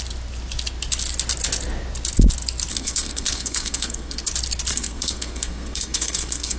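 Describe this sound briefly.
Typing on a computer keyboard: quick, irregular keystrokes go on throughout.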